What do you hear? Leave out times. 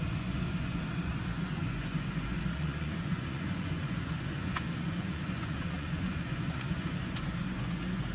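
Cabin sound of a 2002 Ford Thunderbird being driven: a steady low rumble from its V8 engine and the road.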